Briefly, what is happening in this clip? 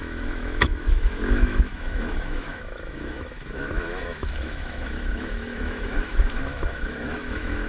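Enduro motorcycle engines running and revving over a rough rocky trail, picked up by an onboard camera with heavy low wind rumble on the microphone and some clatter.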